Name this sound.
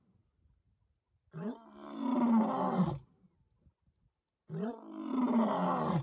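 animal roar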